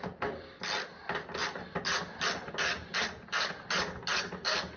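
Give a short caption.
Hand socket ratchet on an extension driving a bolt into a wheel-well panel.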